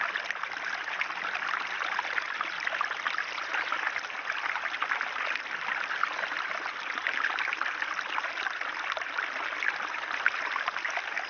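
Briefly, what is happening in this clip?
Spring water running steadily along a narrow raised limestone-tufa (sinter) channel, a constant fine trickle.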